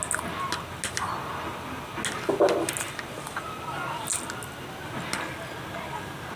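Metal fork clicking and scraping against a plate while picking up scraps of food: a handful of sharp, irregular clinks, the loudest a little over two seconds in.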